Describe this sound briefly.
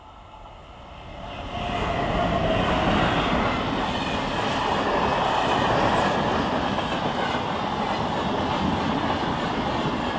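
SNCF freight train passing close by.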